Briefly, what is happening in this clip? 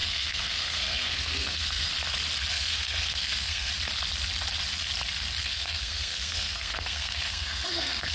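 Food frying in hot oil in a pan over a wood campfire: a steady sizzle with occasional sharp pops.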